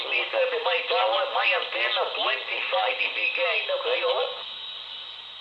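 Amateur-radio voice on the 20-metre band received in single-sideband through a Quansheng handheld's small speaker, thin and cut off above the mid treble. The voice stops just before four and a half seconds in, leaving steady receiver hiss.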